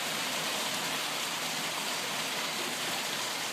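Rain pouring down steadily, an even, unbroken hiss.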